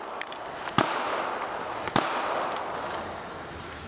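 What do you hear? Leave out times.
Gunshots at an outdoor shooting range.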